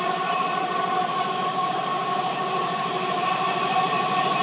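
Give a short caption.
Class 70 diesel locomotive's 16-cylinder GE PowerHaul engine running as it hauls a train of wagons, a steady whine over a low throb, growing steadily louder as it approaches.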